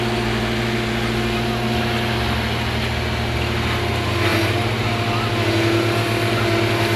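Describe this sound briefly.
Diesel engine of heavy digging machinery running steadily at a constant pitch while its arm works to lift an overturned tractor.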